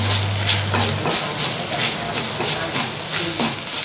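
A flat wooden spatula stirring and scraping grated coconut roasting in ghee in a kadai, in quick regular strokes about three a second over a faint sizzle.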